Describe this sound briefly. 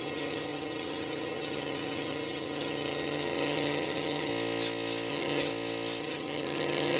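A compressed-air blow gun hisses as it blows dust out of a car's engine bay, over a steady motor hum.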